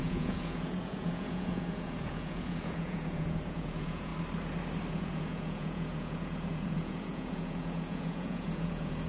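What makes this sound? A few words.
backhoe loader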